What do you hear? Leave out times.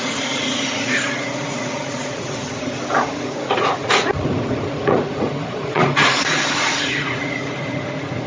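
Workbench handling sounds: several sharp knocks of timber set down on a wooden bench, and a few longer scrapes of a steel rule and pencil across the wood, over a steady machine hum.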